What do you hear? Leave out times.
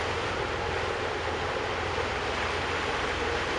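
Steady wash of sea waves with wind noise.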